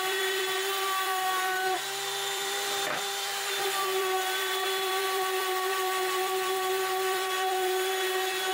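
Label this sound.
orbital sander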